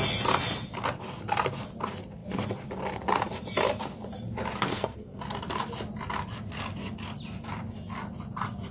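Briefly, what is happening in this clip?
Scissors cutting through paper in a run of irregular snips.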